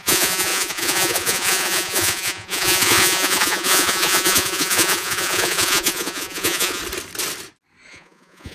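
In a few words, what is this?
aluminium foil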